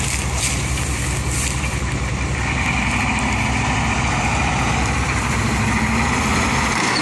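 M135 army truck's engine running with a steady, low pulsing rumble as the truck moves, fading down about seven seconds in.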